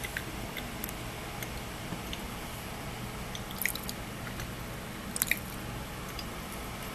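A few faint crackles and clicks over a steady low hiss, from a chocolate muffin in its paper liner being handled and eaten. The loudest clicks come in two small clusters, one past the middle and one a little later.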